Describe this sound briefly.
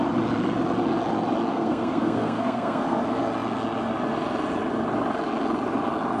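Two Westland Wildcat helicopters, each driven by twin T800 turboshaft engines, flying in close formation.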